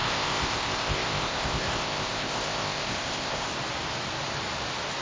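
Steady, even hiss with nothing else heard: the recording's background noise.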